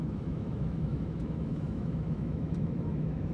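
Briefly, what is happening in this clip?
Airbus A319 cabin noise at a window seat beside the engine: the turbofan engines running at low power on the ground, a steady low drone with an even hum and no change in pitch.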